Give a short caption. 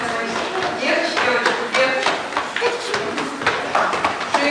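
Young children's voices mixed with the quick patter of small feet running on a wooden floor, the sound echoing in a large hall.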